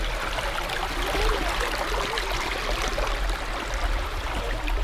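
A small, shallow creek running over rocks: a steady rushing of water, with a low rumble on the microphone.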